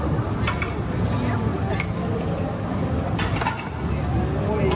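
Food sizzling on a teppanyaki griddle as a chef works it with a metal spatula, the spatula clicking and scraping against the steel plate several times.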